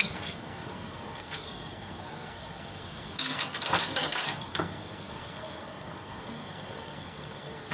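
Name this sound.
metal tools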